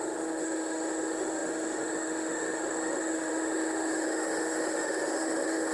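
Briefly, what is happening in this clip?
Speaker of an RC engine-sound module in a Tamiya M1025 Hummer model truck, playing a simulated engine running note.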